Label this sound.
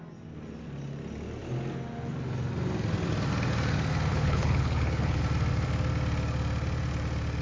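motorcycle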